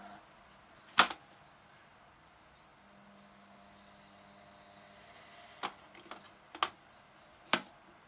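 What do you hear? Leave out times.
Handling sounds of a grid dip meter and its plug-in coils: a few sharp clicks and knocks.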